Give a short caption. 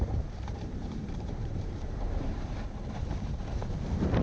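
Wind buffeting a helmet-mounted action camera's microphone during a fast run down a groomed ski piste.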